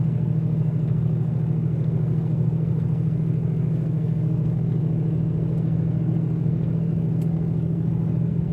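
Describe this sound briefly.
Tanker truck's diesel engine running steadily while climbing a mountain road.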